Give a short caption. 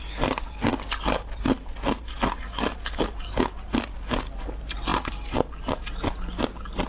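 Hard ice being bitten and crunched between the teeth: a fast, uneven run of sharp cracks and crunches.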